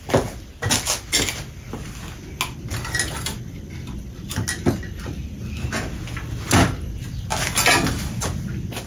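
Scattered light knocks and clunks of metal being handled as the boiler and smokebox of a miniature steam locomotive are worked by hand on the frames. The loudest knock comes about six and a half seconds in, over a low steady hum.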